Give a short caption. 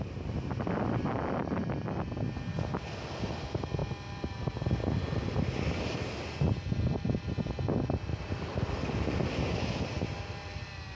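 Radio-controlled paramotor model's propeller motor running with a steady whine, under heavy wind buffeting on the microphone.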